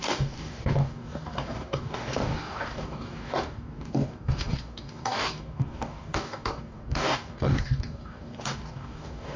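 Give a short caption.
Cardboard trading-card boxes being unwrapped and handled on a table: plastic wrapping rustling and tearing, with a string of sharp, irregular knocks and taps as the boxes are set down and opened.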